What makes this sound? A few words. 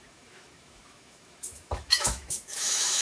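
faucet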